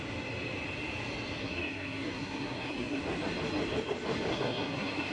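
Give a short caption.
A long rake of hopper wagons rolling past on curved track: the steady rumble of steel wheels on rail.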